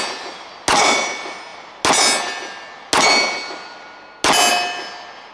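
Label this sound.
pistol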